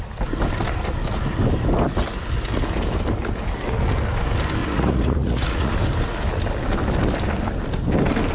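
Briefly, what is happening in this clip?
Wind buffeting the camera microphone over the rumble and clatter of a Specialized Turbo Levo electric mountain bike riding down a dry dirt trail, with frequent knocks as it runs over bumps.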